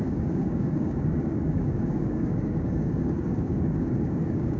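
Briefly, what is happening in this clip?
Steady cabin noise of a Boeing 737-500 airliner in flight: a low, even rush of engines and airflow heard from inside the cabin.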